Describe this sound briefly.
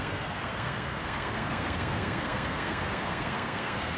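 Waves breaking on a sandy beach.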